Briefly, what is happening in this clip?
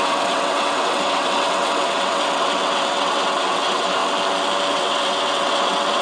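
Preethi mixer grinder running, its steel jar blending pomegranate seeds with milk and sugar.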